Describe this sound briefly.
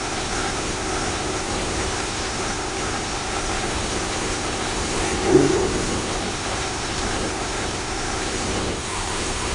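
Steady background hiss, room tone, with faint wavering tones in it.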